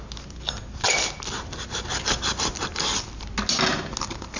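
A taped paper parcel being cut open with a kitchen knife and its wrapping pulled and torn apart: a quick run of scratchy, rasping strokes, sharpest about a second in.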